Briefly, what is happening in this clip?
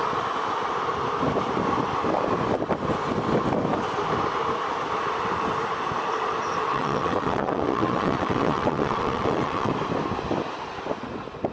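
Express train coaches rushing past at speed: a steady rumble and rattle of wheels on the rails, with irregular clicks.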